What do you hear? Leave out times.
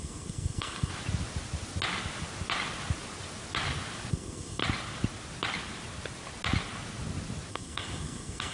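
Distant fireworks going off.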